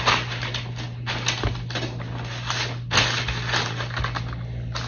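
Parchment paper crinkling and rustling in irregular bursts as it is straightened out on a baking pan.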